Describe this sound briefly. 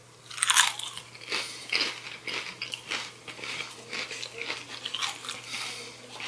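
Crunchy Takis rolled corn tortilla chips bitten and chewed close to the microphone.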